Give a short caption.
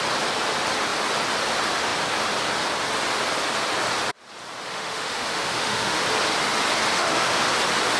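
Torrential rain pouring down in a steady, even hiss.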